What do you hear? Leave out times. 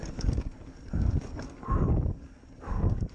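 Mountain bike riding fast down a dirt trail: tyre noise and rattling clicks from the bike over the rough surface.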